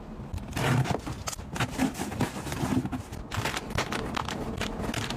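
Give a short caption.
Household items being handled and set down.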